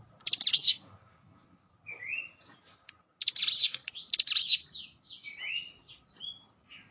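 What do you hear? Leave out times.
Ciblek gunung, a prinia, singing in full voice.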